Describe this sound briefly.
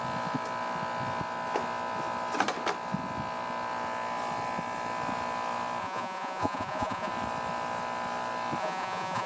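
A steady electrical buzzing hum, with a few sharp metallic clicks and clinks from hand tools on engine hardware.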